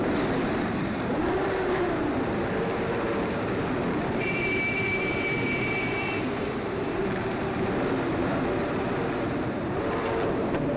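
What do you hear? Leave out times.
Motorcycle and quad bike engines riding slowly in a column, their pitch rising and falling again and again as they are revved and eased off.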